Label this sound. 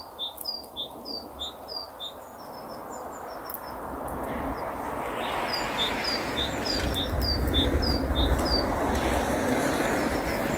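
songbird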